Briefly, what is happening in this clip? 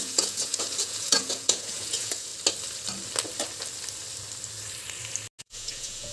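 Chopped onions and green chillies sizzling in hot oil in a kadai, with a spatula scraping and clicking against the pan as they are stirred, fried until they brown.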